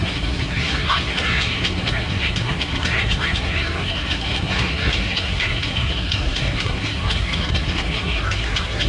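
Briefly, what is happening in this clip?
Many birds calling and chattering in quick short notes over steady low background noise.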